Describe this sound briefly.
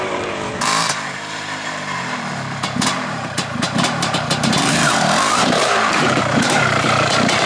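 Honda CR250 single-cylinder two-stroke motocross engine revving hard under riding, its pitch repeatedly climbing and dropping with throttle and gear changes. The sound jumps abruptly a couple of times where one run gives way to another.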